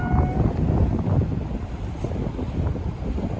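A cat gives one short meow right at the start, rising then falling in pitch.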